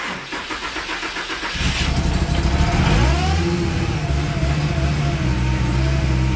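Whipple-supercharged Holden L67 3.8-litre V6 cranked on the starter, catching about one and a half seconds in, flaring up in revs and then settling into a steady idle.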